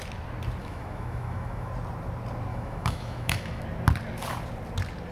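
A volleyball hit several times during a rally on a sand court: sharp slaps of hands and forearms on the ball, the loudest about four seconds in as a player digs it. A steady low hum runs underneath.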